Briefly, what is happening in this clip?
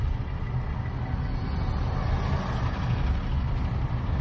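A line of diesel semi trucks rolling slowly past.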